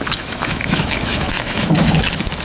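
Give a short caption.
Litter of two-week-old Boston Terrier puppies moving about on their bedding.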